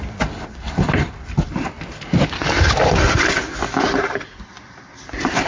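Footsteps scuffing and knocking over loose rocks on a cave floor, with clothing and handling rustle. There is a short pause about three quarters of the way through.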